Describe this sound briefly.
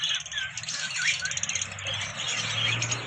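A cage of lovebirds chattering: many short, high chirps and squeaky calls overlapping continuously.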